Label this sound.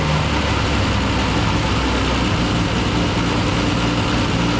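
car engine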